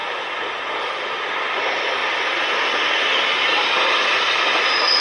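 Passenger train running into the platform, its rumble and rail noise growing steadily louder, with a high steady wheel squeal starting near the end.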